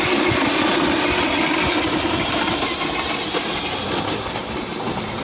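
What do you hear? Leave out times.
Power Wheels ride-on Jeep's two stock brushed electric motors and gearboxes whining as it is driven by radio control over a lawn.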